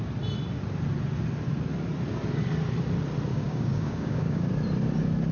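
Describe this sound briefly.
Busy street traffic, mostly motor scooters running past at close range.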